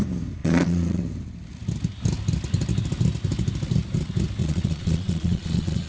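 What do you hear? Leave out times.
Roush 427R V8 in a Cobra replica cold-started on Holley fuel injection without touching the throttle, exhausting through side pipes.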